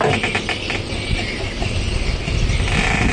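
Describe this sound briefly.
Hard metal knocks and clinks as an outboard motor's lower unit is handled and fitted during assembly, two of them sharper than the rest.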